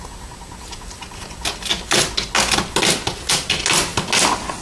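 A Pomeranian gnawing at the painted corner of a wall: a fast, irregular run of sharp clicks and scrapes from its teeth on the wall, starting about one and a half seconds in and stopping shortly before the end.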